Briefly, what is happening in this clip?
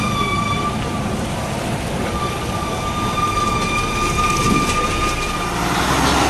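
Engines and road noise of slow traffic: trucks and motorcycles running.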